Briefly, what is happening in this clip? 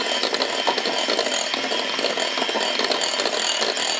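A spoon clinks a few times against a small glass bowl of dissolved coffee.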